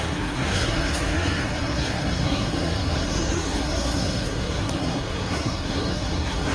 Soundscapes > Urban
Roma Rooftop EarlyMorning june2025 1
Early morning (5.30AM) on the rooftop of the Swiss Institute, Roma, june 2025. Many birds : seagulls and crows, swifts and parrots. General rumble of the city in the background. Sur le toit de l'Istituto Svizzero de Rome au petit matin (5h30), juin 2025. Les premiers oiseaux : mouettes, corneilles, martinets, perruches. Bruit de fond de la ville, encore léger.